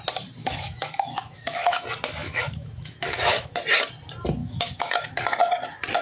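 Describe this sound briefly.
Metal spoon scraping thick chilled cream out of a tin can and clinking against the can rim and a stainless steel bowl, in irregular runs of scrapes and knocks.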